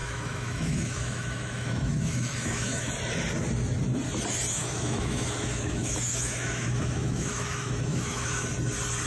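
Electric pet clippers running with a steady hum and hiss, shearing an Angora cat's long coat down short. The sound swells briefly twice, around four and six seconds in.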